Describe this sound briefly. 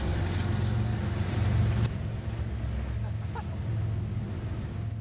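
Steady low rumble of a nearby vehicle engine running.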